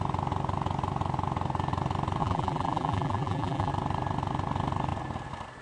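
Subaru Impreza WRX STI S202's 2.0-litre turbocharged flat-four idling steadily, heard at the exhaust tailpipe. The engine is switched off near the end, leaving only a faint steady high tone.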